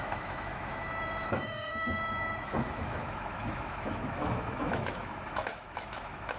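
Draught horse's hooves knocking on the wooden ramp of a livestock trailer as it is led out, several separate knocks through the second half, over a steady vehicle rumble.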